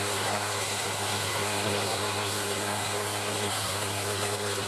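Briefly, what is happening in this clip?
A large 4x4 tractor's engine running steadily under load, driving a rear-mounted, belt-driven grass mower through tall grass.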